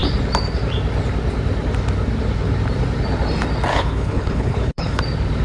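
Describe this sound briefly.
A metal ladle stirring a pot of lotus-seed dessert, clinking against the metal pot a few times over a steady low rumble. Birds chirp faintly.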